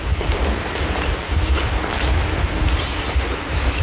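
A pony walking on a grass verge: soft, irregular hoof footfalls over a steady low rumble.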